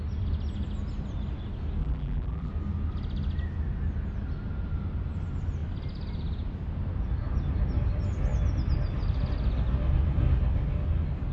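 Birds chirping over a steady low background rumble; a short buzzy trill repeats every few seconds, with quick falling chirps between.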